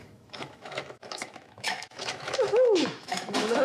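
Ice cubes clattering and clinking as they are dropped by hand into a stainless-steel cocktail shaker tin, an irregular run of sharp clicks and knocks.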